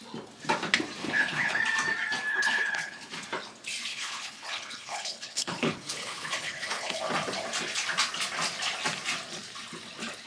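Water splashing in a sink as a bunch of fresh mint is rinsed by hand, with irregular sloshes and drips throughout.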